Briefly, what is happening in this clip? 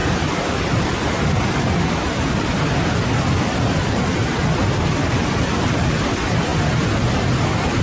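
Forest stream flowing: a steady rush of water with a strong low rumble underneath.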